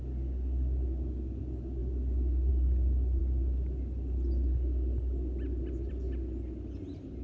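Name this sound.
turboprop aircraft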